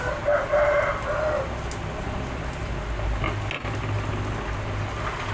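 A rooster crows once near the start, lasting about a second and a half, over the steady bubbling of a pot of fish and pechay soup at the boil. A short click comes about three seconds in.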